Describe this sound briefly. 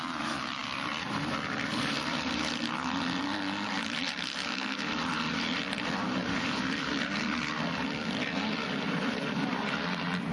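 Engines of several motocross bikes running at race pace at once, blending into one continuous drone.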